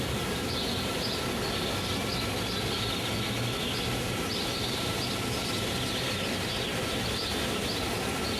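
Small birds chirping outdoors: short, high chirps repeating irregularly, about two or three a second, over a steady background hiss and rumble.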